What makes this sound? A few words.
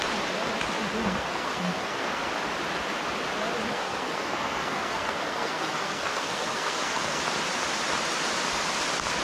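rushing noise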